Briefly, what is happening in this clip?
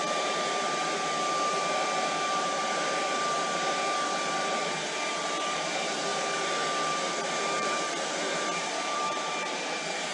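Small handheld hair dryer running steadily, with a constant high whine over its rushing air, blowing wet acrylic paint across a canvas to move and spread it.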